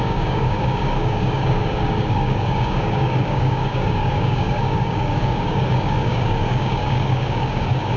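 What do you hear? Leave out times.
Engines of a Skater 368 Supercat offshore racing catamaran running flat out at a steady race speed, a loud, even drone heard from inside the enclosed cockpit.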